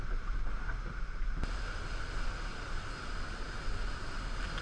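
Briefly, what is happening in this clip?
Steady rush of whitewater pouring over a waterfall.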